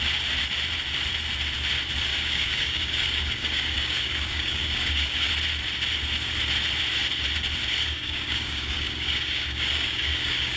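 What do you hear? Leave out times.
Honda VTR1000 V-twin motorcycle running at a steady cruising speed: a low engine drone under heavy wind noise on the microphone.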